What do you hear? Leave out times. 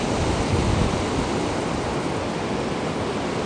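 Ocean surf breaking and washing onto the beach as a steady hiss.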